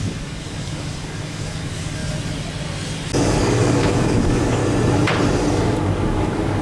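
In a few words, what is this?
crane engine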